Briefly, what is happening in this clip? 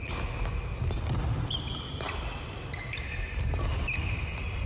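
Badminton play on an indoor court: rackets striking the shuttlecock in sharp cracks and shoes squeaking briefly on the court mat, echoing in a large hall.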